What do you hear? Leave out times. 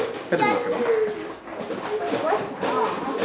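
Indistinct chatter of several voices talking over one another, children's voices among them.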